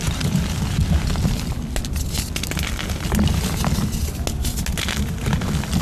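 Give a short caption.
Gym chalk blocks being squeezed and crumbled by hand: scattered sharp cracks and crackles as pieces snap off, with a couple of duller crunches.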